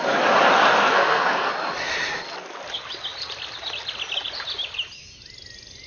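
Outdoor river ambience: a rush of water-like hiss, loudest in the first two seconds, then birds chirping in quick repeated calls for a couple of seconds before it fades to a quieter background.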